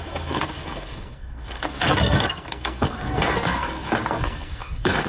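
Aluminium drink cans and glass and plastic bottles clinking and clattering in a bin as a gloved hand rummages through them. Louder clatters come about one and a half seconds in and again about four and a half seconds in.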